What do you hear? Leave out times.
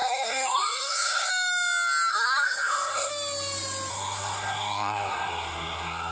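Wail sirens of responding fire department vehicles, two or more overlapping, each sweeping up and down in pitch.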